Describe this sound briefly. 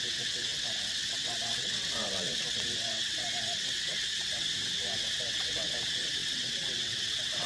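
Steady chorus of forest insects droning without a break, with faint, irregular low voices or calls underneath.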